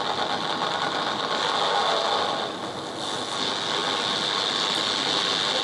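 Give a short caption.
Small portable AM radio hissing with static as its tuning dial is turned, the noise changing in tone and level as the dial moves while searching for the carrier of a nearby low-power AM transmitter.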